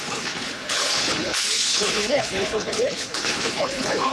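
Hockey skates scraping and carving the playing surface in sharp hissing bursts during play, several times, with players' calls in the background.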